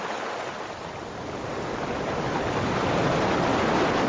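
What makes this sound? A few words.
rushing noise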